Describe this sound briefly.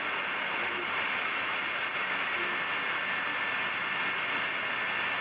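Steady, loud hiss from a recording that has been high- and low-pass filtered and boosted, so it has no deep bass and no high treble, with a few faint steady whistling tones running through it.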